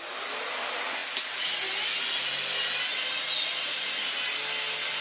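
Miele Medicair 1600 (S168) stick vacuum switching on and spinning up over about the first second, then running steadily with a high hiss of air. Its powered floor head, lights on, is pushed over carpet, adding a low hum.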